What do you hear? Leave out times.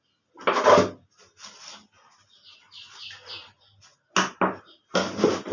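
Irregular splashes and handling noises of washing by hand, with water and wet cloth moved about in a bucket in a small hard-walled washing area.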